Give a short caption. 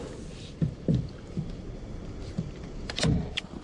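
Hand-squeeze stapler (tacker) snapping staples through a house-wrap sheet into plywood sheathing.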